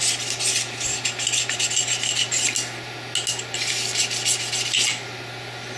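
Metal pistol parts being handled on the bench: a quick run of light clinks, scrapes and rubbing as a barrel is picked up, wiped and set among the other parts. It stops about four and a half seconds in.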